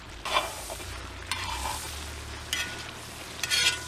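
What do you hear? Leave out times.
Meat, carrots and onions sizzling in oil in a cast-iron kazan.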